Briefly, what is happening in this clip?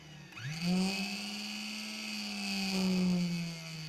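A 24-volt high-speed permanent-magnet DC motor, run without load from an arc welding machine's DC output well above its rated voltage, whines as it spins.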